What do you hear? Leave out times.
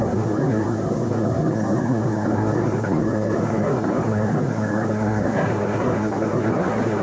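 A ferry's engines droning steadily under way, a constant low hum under rushing wind on the microphone.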